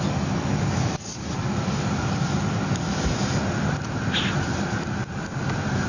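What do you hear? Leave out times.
Steady, loud background noise like road traffic, with no speech over it.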